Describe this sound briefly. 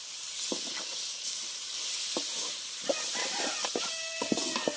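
Chicken gizzards sizzling in hot oil and masala in an aluminium kadai, with a steel ladle stirring and scraping against the pan.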